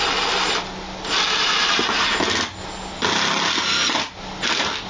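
Cordless drill driving a screw into the RV wall to fasten a shower-rod bracket, run in four short bursts. The sound of the screw biting means it is catching in something solid behind the wall.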